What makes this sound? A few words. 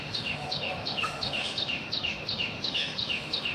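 bird call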